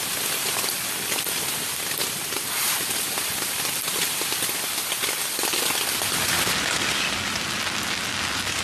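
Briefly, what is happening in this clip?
Steady rain falling.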